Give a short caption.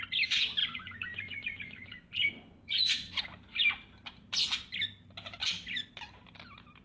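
Budgerigar chirping and warbling at its reflection in a mirror, in quick runs of short calls.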